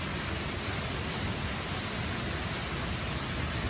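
Steady rushing of a waterfall and water pouring across a rock road.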